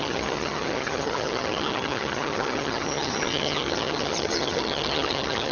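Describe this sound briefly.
Steady rush of a flowing stream with birds chirping on and off over it.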